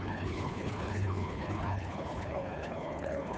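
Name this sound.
police siren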